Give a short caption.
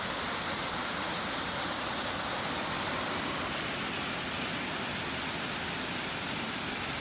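Waterfall pouring over rocks into a pool.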